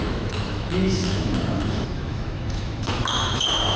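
A table tennis ball is struck by the bats and bounces on the table in a rally. It makes a quick series of sharp clicks, each with a short ringing ping, starting about three seconds in after a quiet lull.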